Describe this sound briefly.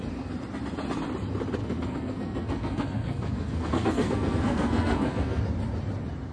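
Intermodal freight train's double-stack container cars and trailer flatcars rolling past close by.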